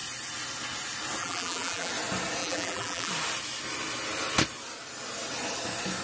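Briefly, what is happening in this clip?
Oxy-fuel cutting torch hissing steadily as it cuts through a rusted exhaust pipe.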